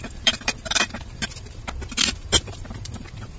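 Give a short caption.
Kitchen handling sounds during food preparation: scattered sharp clicks and taps of items on the counter.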